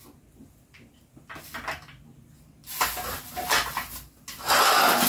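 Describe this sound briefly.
Dishes and cutlery clinking and clattering as they are handled and put away, in irregular knocks with a few louder clusters and some strikes that ring briefly.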